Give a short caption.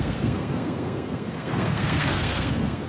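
Wind buffeting the microphone on a moving boat at sea, a steady low rumble, with waves and spray hissing against the hull in a few swells.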